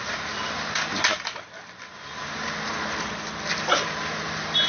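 Outdoor street noise with a steady vehicle engine hum, broken by short sharp knocks or scuffs about a second in and again near four seconds, and a brief high squeak near the end.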